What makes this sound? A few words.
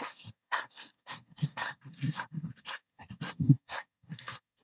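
footsteps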